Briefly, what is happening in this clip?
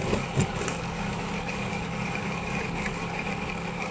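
A machine running with a steady low hum, broken by a few short sharp clicks.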